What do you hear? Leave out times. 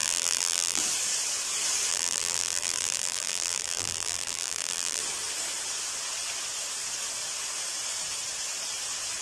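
Chopped vegetables sizzling as they fry in an aluminium kadai, the sizzle slowly dying down. A wooden spatula knocks and scrapes against the pan now and then as it stirs.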